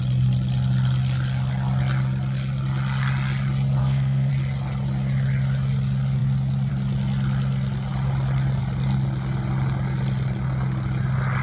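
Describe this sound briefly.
Vintage propeller aircraft piston engines running steadily.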